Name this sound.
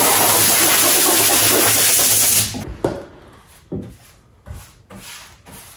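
air blow gun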